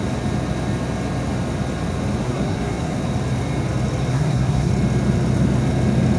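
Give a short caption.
Steady low drone of a city bus's engine idling, heard from inside the passenger cabin.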